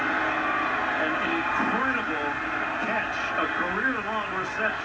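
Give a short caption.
Football telecast heard through a television's speakers: steady stadium crowd noise with brief snatches of voices over it.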